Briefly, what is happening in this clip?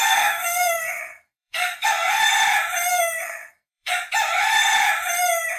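Rooster crowing over and over.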